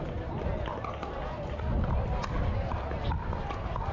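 Pickleball paddles striking a plastic pickleball in a soft net rally: several sharp pocks, roughly one a second, over a low outdoor rumble and background chatter.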